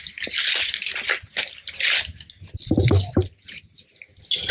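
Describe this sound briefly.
Leaves, twigs and undergrowth rustling and crunching as they are pushed through and handled, in irregular crackly bursts, with a few dull thumps.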